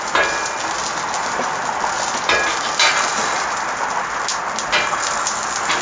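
Asparagus sizzling in oil on a hot Blackstone flat-top griddle, a steady hiss. A few short taps and scrapes of a metal spatula on the griddle steel cut in.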